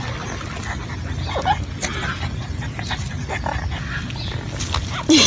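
A French bulldog gives one short, loud bark near the end, after a stretch of faint scattered small sounds.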